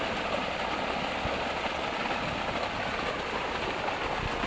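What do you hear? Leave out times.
Water gushing steadily from a borewell's outlet pipe and splashing onto the ground.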